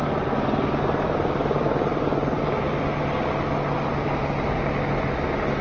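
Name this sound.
engine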